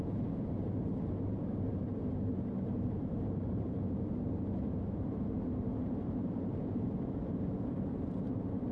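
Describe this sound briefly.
A car being driven at steady speed, with a continuous low rumble of road and engine noise heard from inside the car.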